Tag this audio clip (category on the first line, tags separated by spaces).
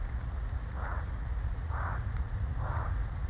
Soundscapes > Nature
soundscape phenological-recording